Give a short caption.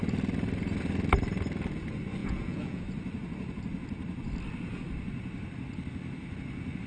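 A large group of motorcycles running and revving on the road, heard from among the riders.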